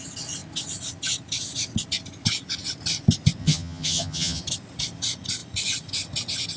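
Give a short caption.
Dry-erase marker writing on a whiteboard: a faint, rapid, irregular run of short scratchy strokes.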